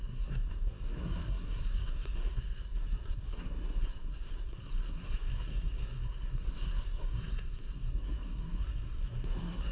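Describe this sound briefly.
ATV engine running steadily under way, its pitch rising and falling several times as the throttle is opened and eased off.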